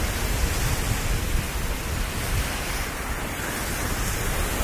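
Sea surf washing onto a sandy beach: a steady rushing hiss, with gusty wind noise on the microphone fluttering in the low end.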